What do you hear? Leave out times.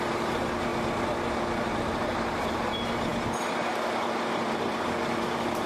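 Fire trucks' diesel engines running steadily with a constant drone.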